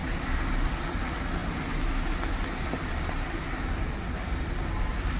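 Thick prawn and egg curry frying and sizzling in a nonstick pan as it is stirred with a spatula. The masala has cooked down until the oil separates. A steady low hum runs underneath.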